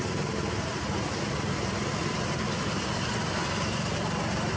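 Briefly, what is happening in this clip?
An engine running steadily under a hum of outdoor background noise.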